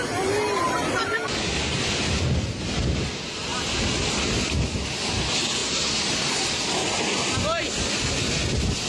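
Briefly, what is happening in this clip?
Typhoon-force wind gusting hard with heavy rain, buffeting the microphone in loud surges.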